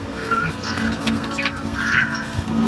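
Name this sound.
bird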